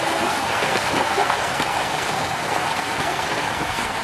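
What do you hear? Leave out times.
A dense shoal of pangasius catfish splashing and churning the pond surface in a feeding frenzy, a steady rushing of water.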